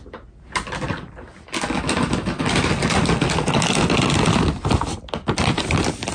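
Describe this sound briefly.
A cat chewing soft meat dog treats, a string of small wet clicks and smacks.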